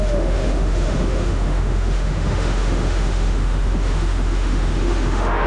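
Boat running underway: a steady low engine rumble under heavy wind buffeting the microphone and water rushing past the hull. Near the end the rush of water grows louder.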